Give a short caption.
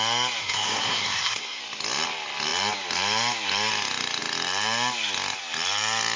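Stihl MS 070 two-stroke chainsaw ripping lengthwise through a jackfruit log.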